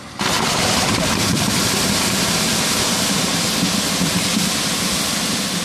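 A heated rock dropped into maple sap in a hollowed-log trough, hissing as the sap boils against it and throws up steam. The hiss starts suddenly, with a few crackles about a second in, then slowly fades.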